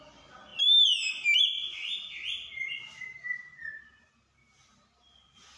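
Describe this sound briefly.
Oriental magpie-robin (kacer) singing.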